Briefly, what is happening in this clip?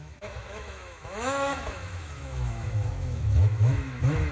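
Turbocharged two-stroke snowmobile engine breathing through a GGB Quiet Can aftermarket exhaust.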